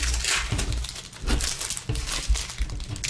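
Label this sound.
card pack wrapper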